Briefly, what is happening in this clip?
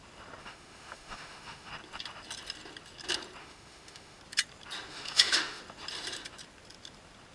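Metal crab tongs and a wire-mesh crab trap clinking and rattling as crabs are picked out of the trap.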